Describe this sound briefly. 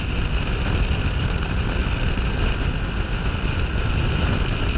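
Motorcycle riding at road speed.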